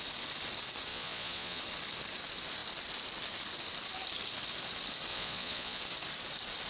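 Kitchen tap running steadily, its stream splashing over hands and a duck wing into a stainless steel sink.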